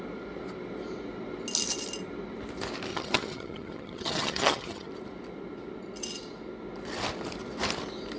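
Whole roasted coffee beans poured into a small glass jar, rattling and clinking against the glass in several short bursts over a steady background hiss.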